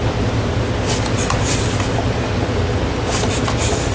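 Pages of a paper photobook turned by hand: soft, brief paper rustles and flicks, a few about a second in and a cluster near the end. A steady low hum runs underneath.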